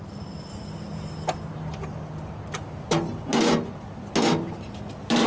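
A doorbell ringing faintly for about a second, then a few sharp thuds about a second apart.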